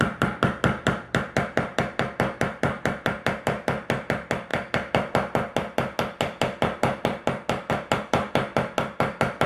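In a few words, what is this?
hammer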